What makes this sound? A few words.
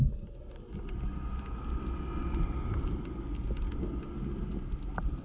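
water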